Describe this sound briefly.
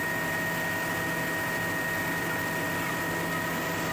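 Helicopter in flight heard from inside the cabin: steady engine and rotor noise with a constant high-pitched whine over it.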